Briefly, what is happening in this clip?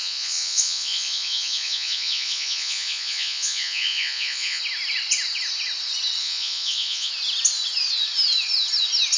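Birds chirping and trilling in many quick runs of repeated notes, over a steady high-pitched insect drone.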